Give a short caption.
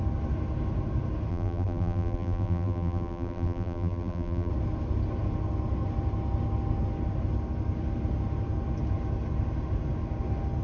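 Heavy truck cab at highway speed: a steady drone of engine and road rumble, with a faint constant hum running through it.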